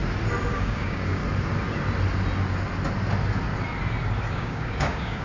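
Steady low rumble and hiss of background ambience, with one short, sharp click about four and a half seconds in.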